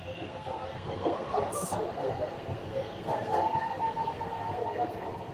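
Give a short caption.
CTA 5000-series electric rapid-transit train pulling out of the station and running past.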